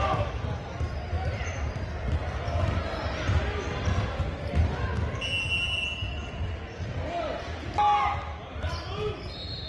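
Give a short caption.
Basketball game in a large, echoing gym: a basketball bouncing on a hardwood floor amid overlapping background voices from players and spectators.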